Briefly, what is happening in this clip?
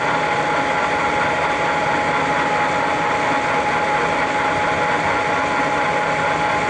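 Wilton 2035 geared-head floor drill press running with its spindle turning: a steady mechanical hum with a constant high whine over it.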